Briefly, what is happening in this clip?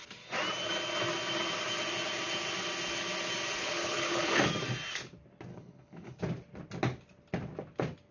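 DeWalt cordless drill with a hole saw cutting through a plastic tote lid.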